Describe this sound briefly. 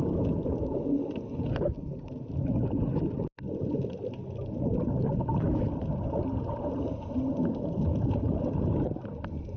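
Muffled underwater sound picked up by a GoPro in its waterproof housing: a scuba diver's regulator breathing and exhaled bubbles gurgling in a loud, uneven low rumble, with scattered clicks.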